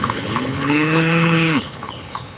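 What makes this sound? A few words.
horse hooves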